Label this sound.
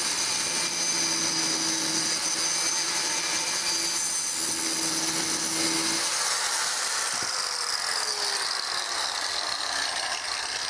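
angle grinder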